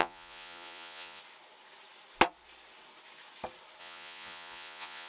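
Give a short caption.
Sharp, irregularly spaced strikes on wood, some single and some in quick runs, as a chisel and wedges are driven into a log to split it lengthwise.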